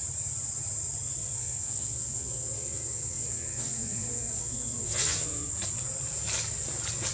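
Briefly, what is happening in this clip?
Steady, high-pitched drone of insects in the forest, one unbroken tone throughout.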